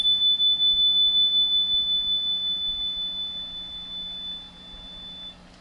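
A chime struck once, ringing a single clear high tone of about 3500 Hz that slowly fades out over about five and a half seconds.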